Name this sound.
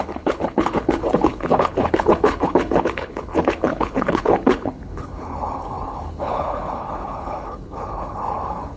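mouth rinsing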